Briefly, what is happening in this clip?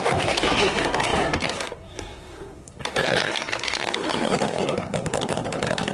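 Plastic snack-chip packets crinkling and crackling as they are bitten, squeezed and tugged by mouth while being worked open without hands.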